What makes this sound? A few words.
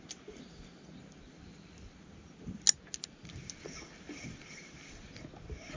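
boat engine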